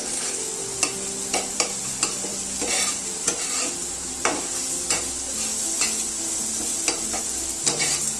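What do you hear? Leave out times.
Beaten eggs sizzling in hot oil in a frying pan while a utensil stirs and breaks them into crumbles, with frequent sharp clicks and scrapes against the pan.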